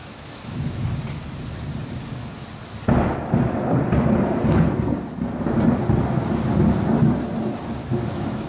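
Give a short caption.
Steady rain falling, with a close thunderclap.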